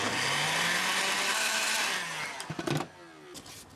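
Hand-held heat gun switched on, its fan motor rising in pitch as it spins up under a rush of blowing air. After about two seconds it is switched off and winds down, falling in pitch, with a few light knocks near the end. It is heating a PVC plastic part to soften it for bending.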